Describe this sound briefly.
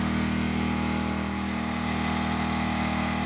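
A small engine running steadily at constant speed.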